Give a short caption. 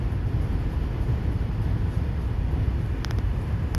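Road noise inside a car driving at highway speed: a steady low rumble of tyres and engine through the cabin.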